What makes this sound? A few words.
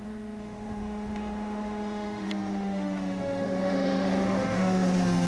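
motorcycle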